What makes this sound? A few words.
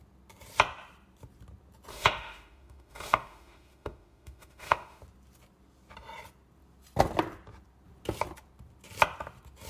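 knife chopping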